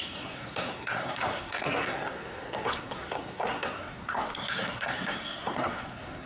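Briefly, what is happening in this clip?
Irregular clicks, knocks and rattles of plastic connectors and wiring-harness clips being handled and unclipped in a car's engine bay.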